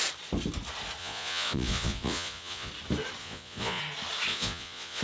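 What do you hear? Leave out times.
A heavy stone being handled over a flagstone floor.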